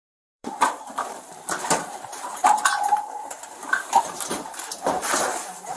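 Sound cuts in under half a second in: close-up clicking, clinking and rattling of police officers' gear as they move, with a few short high-pitched whines.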